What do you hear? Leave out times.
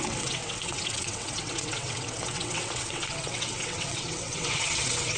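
Besan-battered eggplant slices deep-frying in hot oil in a karahi.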